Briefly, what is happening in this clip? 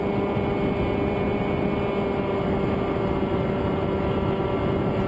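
Zephyr FPV flying wing's electric motor and propeller heard from its onboard camera: a steady, loud whine with a rush of wind.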